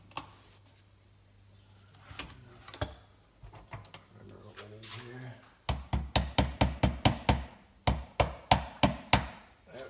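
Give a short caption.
Metal clicks and knocks of a Mossberg 535 pump shotgun's parts being fitted back into the receiver during reassembly.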